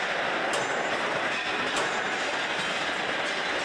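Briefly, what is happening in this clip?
Steel-bar cutting and handling machinery running: a steady dense metallic noise with scattered sharp clinks of steel on steel.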